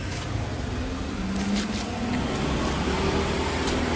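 Road traffic on a city street: a steady low rumble of vehicle engines, with a faint engine hum holding at a few pitches.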